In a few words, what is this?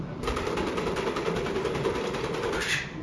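robot dog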